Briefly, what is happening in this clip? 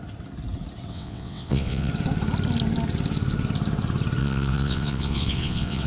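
Baitcasting reel being cranked to retrieve a lure.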